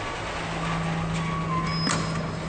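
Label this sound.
elevator button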